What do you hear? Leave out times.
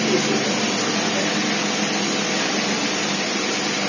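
Steady rushing hiss of water in a koi aquarium, the filter return and aeration churning the surface.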